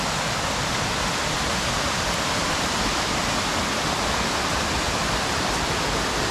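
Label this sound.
waterfall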